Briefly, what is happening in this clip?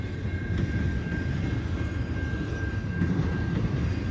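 Freight cars of a CN double-stack freight train rolling past at close range, a steady low rumble of wheels on rail, with a faint steady high tone above it.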